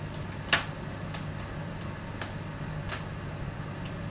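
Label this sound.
clicks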